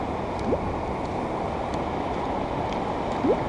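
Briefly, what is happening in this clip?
Steady low wash of river water and wind noise around the floating angler, with a few faint ticks scattered through.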